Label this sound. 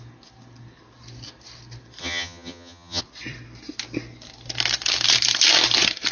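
card pack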